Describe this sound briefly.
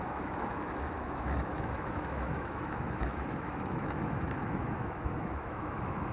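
Steady rushing road noise from riding a 2020 Trek Dual Sport 4 hybrid bicycle.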